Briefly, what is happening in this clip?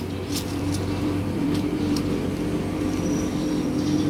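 A steady low hum, growing gradually louder.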